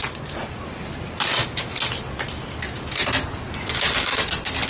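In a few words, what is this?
ink brayer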